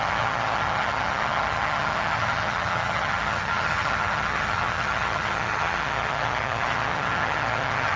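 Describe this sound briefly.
2019 Polaris Slingshot SL's 2.4-litre four-cylinder engine idling steadily just after being started.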